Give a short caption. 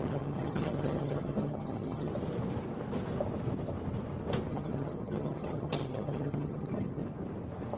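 Wheeled dog-sled training cart rolling fast over a gravel road behind a running dog team: a steady rumble and crunch of wheels on gravel.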